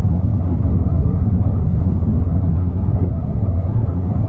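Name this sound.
ship engine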